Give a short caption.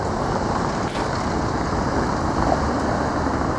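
Steady street noise of traffic and machinery at a road-works site, an even rumbling hiss with a few faint knocks.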